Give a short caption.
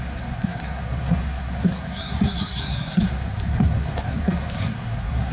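Hand screwdriver driving a screw into a hair dryer's plastic motor mount.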